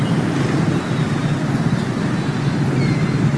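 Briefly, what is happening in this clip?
Dense motorbike and car traffic passing close by: a steady rumble of many scooter engines and tyres.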